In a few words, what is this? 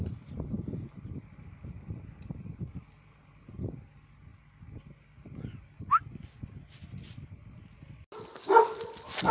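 dog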